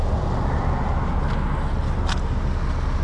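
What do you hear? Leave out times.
Chicken sizzling in a wok on an electric hob, over a low rumble of passing road traffic.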